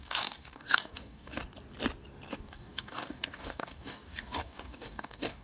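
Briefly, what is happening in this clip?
Close-miked crunching and chewing of crisp raw vegetables and fresh herbs.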